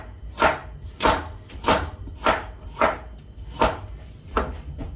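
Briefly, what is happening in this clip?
Kitchen knife chopping a carrot on a wooden cutting board.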